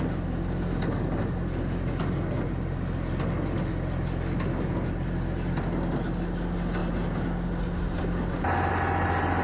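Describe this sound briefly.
Massey Ferguson 254S tractor's diesel engine running steadily under load while driving a Welger WSA 350 low-pressure hay baler.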